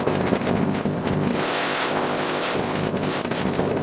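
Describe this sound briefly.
Loud, steady wind rushing and buffeting over the microphone of a car travelling at highway speed, with the engine and road noise blended underneath.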